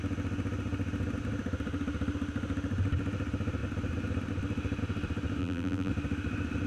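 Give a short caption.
Dirt bike engines idling steadily, with no revving, and a few brief thumps.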